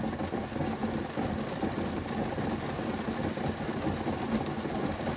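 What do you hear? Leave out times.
Heavy rain pattering densely and steadily on a car's roof and windows, heard from inside the car.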